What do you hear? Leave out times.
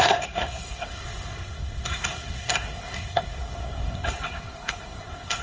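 Metal pipe clinking and scraping against metal railing-holder brackets as it is slid down through them: scattered small clicks.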